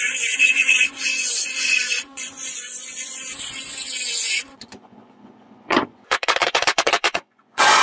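Grinding wheel grinding the edge of a steel knife blank cut from a bearing, a steady hiss over the motor's hum, which stops about four seconds in. After a short gap comes a quick run of about ten sharp metal taps as a center punch is struck on a brass plate. Near the end a drill press starts drilling the brass.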